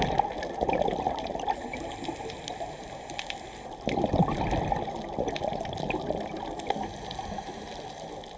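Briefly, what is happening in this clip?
A scuba diver's exhaled bubbles from the regulator, heard underwater.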